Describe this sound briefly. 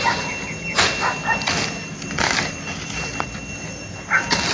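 Hand sickle chopping into weedy soil: about ten sharp strikes at an uneven pace, as roots and weeds are hacked out of the ground.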